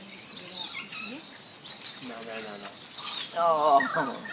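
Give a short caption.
Birds chirping steadily in the background, many short high calls repeating.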